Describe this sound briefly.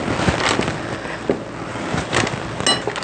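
Brown paper sack rustling and crinkling as it is handled and opened, with a few light clinks of a spoon against a glass bowl of flour.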